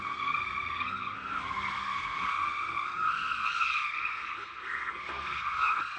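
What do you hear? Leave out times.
Tyres of an electric-converted Ferrari 308 GTS squealing continuously as it spins donuts, the pitch wavering up and down.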